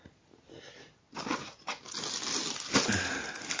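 Crinkly plastic biscuit-pack wrappers rustling as a hand rummages through a bag and pulls a multipack out. It is faint at first and grows to steady crinkling from about one and a half seconds in, loudest near the end.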